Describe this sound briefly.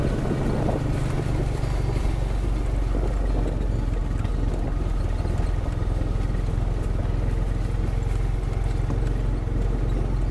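A vehicle engine running steadily while driving, a low drone with road noise.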